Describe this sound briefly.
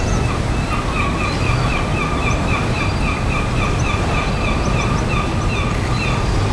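African penguins calling during mating.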